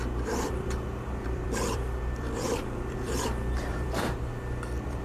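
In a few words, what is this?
file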